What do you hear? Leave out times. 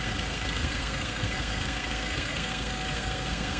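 Dutch automatic half-barrier level-crossing warning bells ringing steadily while the barriers are down, a sign that a train is approaching. Beneath them is a low traffic hum.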